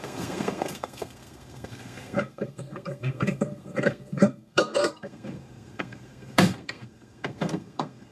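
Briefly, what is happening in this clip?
Car interior trim being taken apart by hand: plastic door and trunk panels and their clips clicking, knocking and rattling as they are pried and pulled free.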